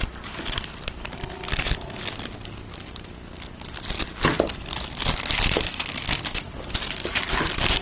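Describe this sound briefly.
Clear HDPE plastic bags crinkling and rustling as they are handled and unwrapped, with scattered clicks and taps.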